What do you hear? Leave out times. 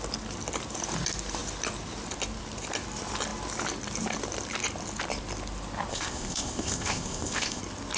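A person chewing food, mouth close to the microphone: irregular wet mouth clicks and smacks.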